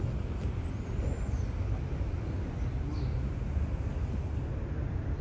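Steady low hum and murmur of a large crowd in a big, echoing mosque prayer hall, with no call-to-prayer voice in it and a few faint high chirps.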